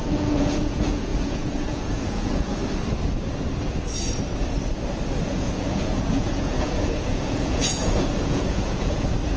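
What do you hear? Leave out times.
Vande Bharat Express electric trainset rolling past: a steady rumble of wheels on rails with a low hum.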